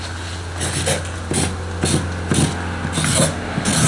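Marker pen writing on paper pinned to a wall: a series of short, quiet scratching strokes, over a steady low hum.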